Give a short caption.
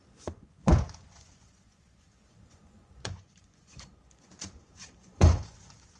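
Helko Werk Tasmanian felling axe chopping into a standing tree trunk.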